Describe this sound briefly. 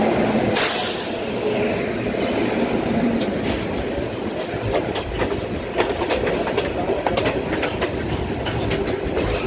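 A freight train passing close by on the next track.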